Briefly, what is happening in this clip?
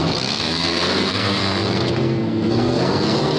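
Several demolition derby car engines revving up and down at once, their pitches rising and falling over one another.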